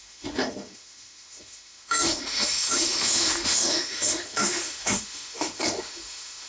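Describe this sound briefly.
Potato cubes frying in oil in a non-stick kadai, turned with a spatula: a few light taps.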